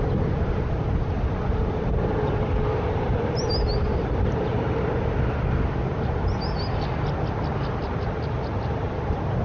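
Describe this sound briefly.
Steady road-traffic noise.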